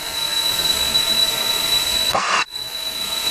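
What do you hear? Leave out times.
Steady hiss of Cessna 172 cockpit noise over the intercom audio feed, with a thin steady high whine.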